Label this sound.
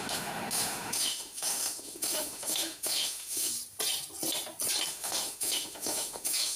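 spatula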